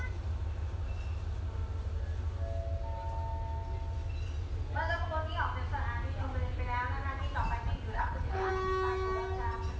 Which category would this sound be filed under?
Soundscapes > Other